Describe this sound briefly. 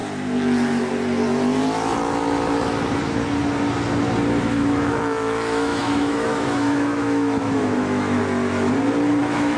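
Supercharged VH Holden Commodore engine held at high revs through a burnout, rear tyres spinning and squealing on concrete.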